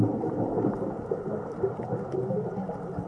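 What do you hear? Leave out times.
Looping ambient background track.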